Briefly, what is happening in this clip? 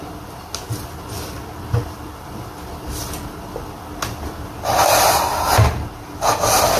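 Kitchen handling sounds at an electric wafer maker: scattered light knocks and clicks.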